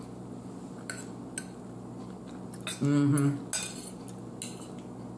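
Metal fork clicking against a glazed ceramic bowl a few times, scattered light taps while picking at the food. A short vocal sound comes about three seconds in.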